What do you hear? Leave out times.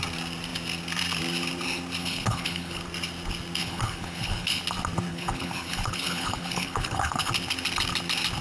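Paintball markers firing: scattered single pops throughout.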